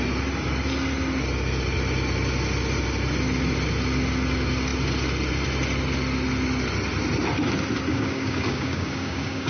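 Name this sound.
excavator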